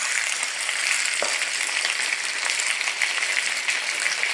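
Duck curry sizzling steadily in a wok, the chunks of duck, pineapple and cherry tomato frying in red curry paste and the oil split out of the coconut milk, stirred with a wooden spatula. One knock sounds about one and a half seconds in.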